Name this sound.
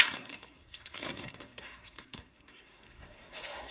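kibble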